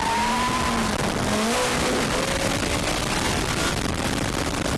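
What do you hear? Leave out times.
Racing sidecar outfit's engine at speed, heard onboard, its pitch rising and falling repeatedly with throttle and gear changes, over heavy wind and road noise.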